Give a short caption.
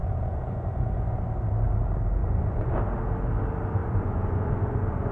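A truck's engine running steadily.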